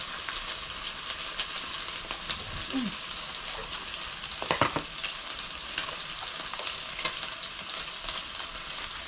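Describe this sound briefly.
Pork sizzling steadily as it grills in a tabletop electric grill pot.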